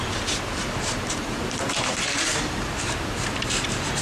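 Utility knife blade slicing through paper along a traced outline: a run of short scratchy strokes, with a louder burst of cutting about two seconds in.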